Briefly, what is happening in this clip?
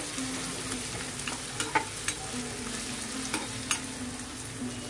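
Chopped onions, capsicum, carrot and beans sizzling as they fry in oil in a non-stick pan, stirred with a steel spoon, with scattered clicks of the spoon against the pan.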